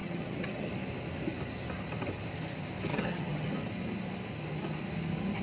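A few light metal clicks and taps as a slide-hammer impact puller is fitted over the wheel hub studs and its nut is run on, heard over a steady low hum. There are no hammer blows yet.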